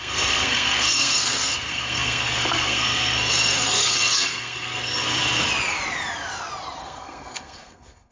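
Table saw motor spinning up and running with a steady high whine while the blade crosscuts plywood in a sled, the cut noise swelling twice as the wood feeds through. The saw is then switched off and its whine falls away as the blade winds down, with a single sharp knock near the end.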